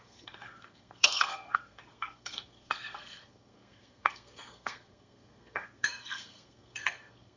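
Metal spoons clinking and scraping against small metal bowls while eating, in short scattered strokes. The loudest comes about a second in.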